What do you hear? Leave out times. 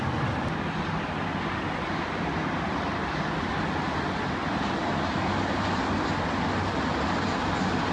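Steady roar of freeway traffic mixed with the jet engines of a Boeing 737 airliner on final approach.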